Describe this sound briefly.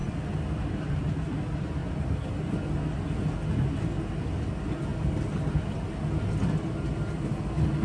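Wirtgen cold milling machine working along the road: a steady, loud diesel drone mixed with the grinding of its cutting drum chewing up the old asphalt.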